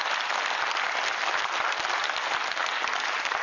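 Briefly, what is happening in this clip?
Audience applauding.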